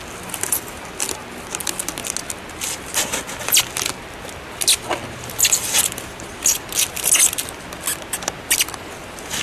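Packing tape pulled off the roll and wrapped around a plastic gallon milk jug, heard as irregular short crackles and tearing bursts, with the jug's thin plastic crinkling as it is turned.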